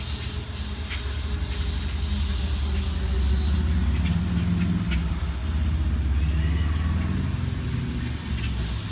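Low steady rumble of a motor vehicle engine, swelling about two and a half seconds in and easing off toward the end, with a few faint high chirps above it.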